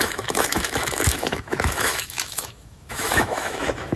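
Plastic wrapping crinkling and rustling as a packaged face mask is pushed into a handbag compartment, with small taps of things inside the bag. The rustling comes in two spells with a short pause between them.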